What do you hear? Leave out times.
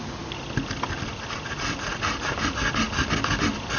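Crayon melter pen's tip rubbing and scrubbing on paper as melted crayon is spread over a shape.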